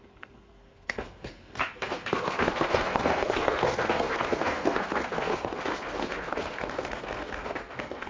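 Audience applauding: a few separate claps about a second in, then full applause that slowly dies down.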